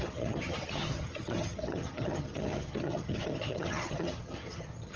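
Thick chocolate cake batter being mixed by hand in a plastic bucket: irregular knocks and scrapes of the utensil against the plastic sides, several a second, with soft squelching of the batter.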